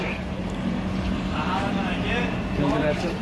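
A steady low mechanical hum, with a voice speaking faintly in the background about halfway through.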